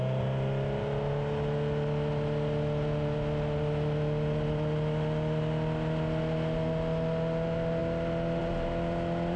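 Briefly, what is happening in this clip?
Kawasaki Z900's inline-four engine pulling steadily on the road.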